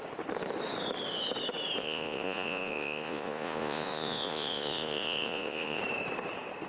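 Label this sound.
fireworks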